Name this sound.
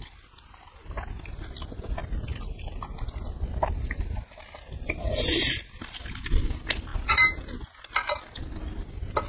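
chewing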